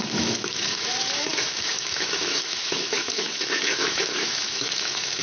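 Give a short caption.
Sliced onions with nigella and fenugreek seeds frying in hot oil: a steady sizzle full of small crackles and pops, the onions stirred now and then.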